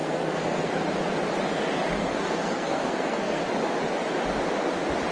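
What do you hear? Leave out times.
River water rushing steadily over a shallow, stony riffle.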